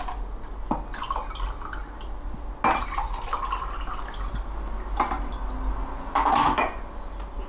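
Scattered light clinks and knocks of spoons, chopsticks and ceramic dishes on a table, with the loudest cluster about six and a half seconds in, over a low steady hum.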